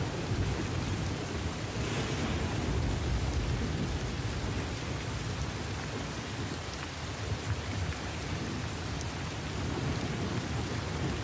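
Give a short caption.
Steady rain.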